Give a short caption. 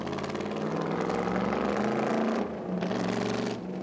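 1952 Cunningham C4R race car's Chrysler Hemi V8 accelerating and driving past in laps, its engine swelling and fading.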